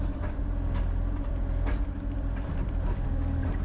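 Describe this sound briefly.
Kubota diesel engine running steadily under load, with intermittent knocks and scrapes from a steel bucket working rocky soil while a ditch line is shaped.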